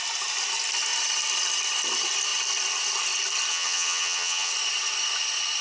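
Tap water running in a thin stream into a glass beaker standing in a sink, a steady splashing sound as the beaker fills.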